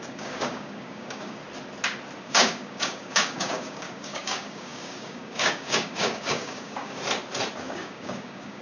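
Irregular knocks, taps and short scraping rubs from cardboard and wooden boards being handled and set against a harp's body. They come in two busy flurries, with the loudest knock about two and a half seconds in.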